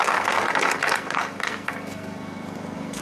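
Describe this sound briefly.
Audience applauding.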